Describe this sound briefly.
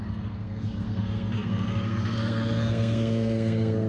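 Passing road traffic. A vehicle accelerates.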